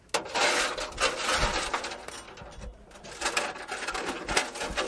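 Rustling and scraping of a coil of plastic fuel line as it is pulled and fed through a van's underbody, the line rubbing against itself and the chassis, with a few light knocks. It eases off for about a second midway, then picks up again.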